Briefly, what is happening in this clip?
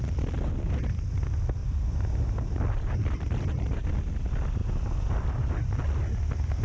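Wind rushing over the microphone of a 2021 KTM 1290 Super Adventure riding at road speed, loud and continuous, with the bike's V-twin engine running underneath.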